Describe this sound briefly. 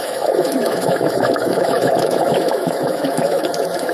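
Scuba regulator exhaust bubbles heard underwater.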